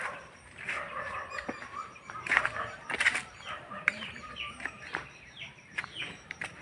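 Chickens clucking and calling, many short calls in quick irregular succession, with a few footsteps on the path.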